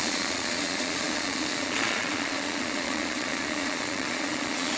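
Compressed air rushing steadily into a CNC plasma water table to raise the water level under the sheet, with a steady hum underneath.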